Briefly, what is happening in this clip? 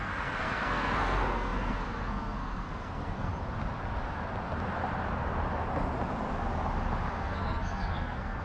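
Road traffic on a busy city avenue: cars passing one after another, each one's tyre and engine noise swelling and fading.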